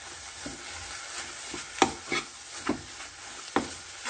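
Steel spatula scraping and knocking against a nonstick kadai as frying vegetables and masala are stirred, with several uneven strokes from about two seconds in, over a steady sizzle.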